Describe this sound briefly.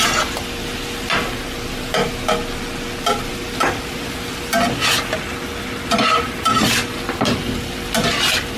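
A metal spatula scraping and clacking against a frying pan in short, irregular strokes as shrimp are stirred, over a gentle sizzle of the shrimp frying in sauce on medium-low heat. A steady low hum runs underneath.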